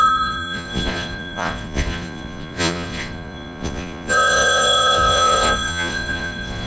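Old rotary desk telephone ringing. One ring stops just after the start and a second ring of about a second and a half follows about four seconds later, with a few soft knocks in the quiet between.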